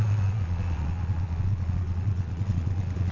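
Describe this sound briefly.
Chevrolet Corvette C3's V8 running at low speed with a steady, deep exhaust rumble as the car cruises past and away.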